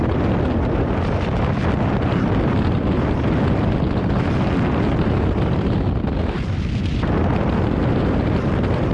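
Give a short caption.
Freefall wind rushing over a camera's microphone during a skydive: a loud, steady rumble of air.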